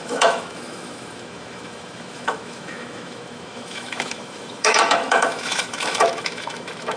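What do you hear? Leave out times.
Brake fluid and air being drawn by a hand vacuum pump through a just-loosened brake bleed screw into its clear tube.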